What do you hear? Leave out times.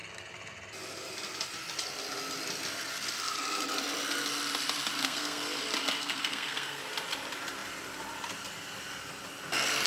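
Model railway railcar running on its track: the small electric motor whirs and the wheels rattle and click over the rails, getting louder as it comes nearer.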